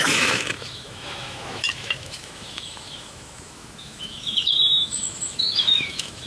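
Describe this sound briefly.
A hatchet splitting kindling on a wooden chopping stump: a run of sharp knocks and wood cracks.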